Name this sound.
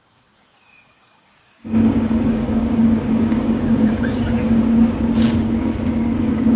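machine hum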